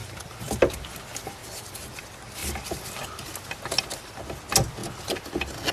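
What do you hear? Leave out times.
Scattered light clicks and knocks with rustling as gloved hands handle the plastic connectors, wiring and brackets in a 1991 Mazda Miata engine bay, irregular handling noise with a few sharper clicks.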